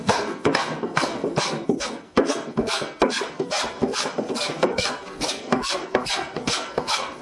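Fore plane taking rapid, heavy strokes across the rough-sawn face of a board, about three strokes a second, each a short rasping cut of shavings. It is hogging off saw marks and thickness down to a gauge line.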